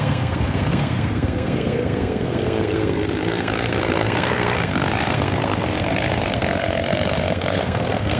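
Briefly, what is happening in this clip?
Off-road trail motorcycle engines running and revving as bikes climb a steep dirt hill.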